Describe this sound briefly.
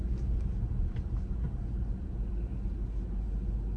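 A car moving slowly, heard from inside: a steady low rumble of engine and tyres.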